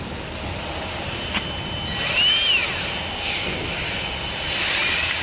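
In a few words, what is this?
power drill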